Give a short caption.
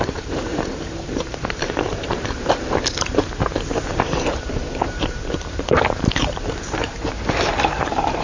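Close-miked ASMR eating: chewing and biting into a toasted sub sandwich.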